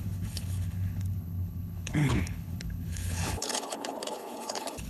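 Light metallic clicking and clinking of hand-held metal parts being worked at a bench, as a brake line is pried out of a cut-down steel holder bracket. One loud, brief noise with a falling pitch comes about two seconds in.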